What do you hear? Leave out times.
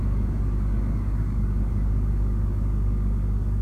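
Nissan Note e-POWER on the move on a winding road: a steady low rumble of the car's tyres and drivetrain, with a few faint steady hum tones underneath.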